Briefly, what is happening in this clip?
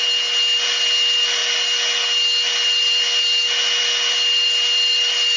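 Electric bench polishing motor running steadily with a cloth buffing wheel, a constant hum under a continuous rubbing hiss as a sterling silver bracelet is pressed against the spinning wheel.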